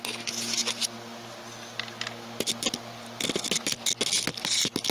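Handling noise under an ATV: a run of quick clicks, taps and scrapes from about two and a half seconds in, over a steady low hum.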